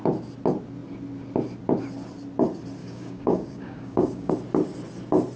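Stylus writing on an interactive display's screen: about ten short, sharp taps and scratches at uneven spacing as the strokes of handwriting go down.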